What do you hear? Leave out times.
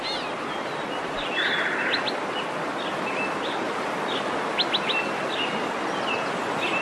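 Many small birds chirping and trilling over a steady rushing background noise.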